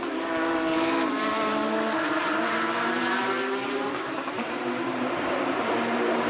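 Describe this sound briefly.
Race car engines at full throttle, passing one after another, each climbing in pitch through the revs and dropping back at the gear changes.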